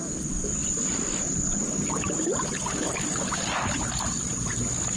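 Outdoor ambience: a steady high insect drone over a low wind rumble, with scattered small clicks and a brief rustle about four seconds in.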